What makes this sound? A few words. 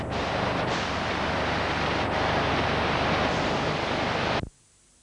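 car interior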